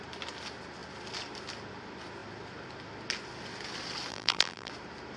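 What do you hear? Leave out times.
Cardboard box being handled and opened: scraping and rustling of cardboard.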